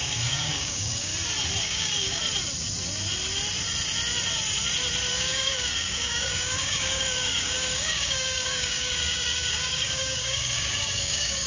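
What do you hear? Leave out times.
Electric motor and gear drive of a radio-controlled crawler truck whining, the pitch rising and falling constantly with the throttle, over a steady hiss.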